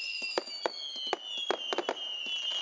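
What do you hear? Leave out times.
Firework cake firing screaming whistle shots in quick succession: many overlapping high whistles, each falling in pitch, with sharp bangs and crackle throughout.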